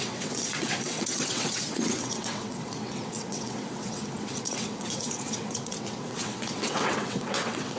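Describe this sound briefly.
Small dog playing with a plush toy around a fabric pet travel bag: faint rustling, scuffing and scattered light clicks.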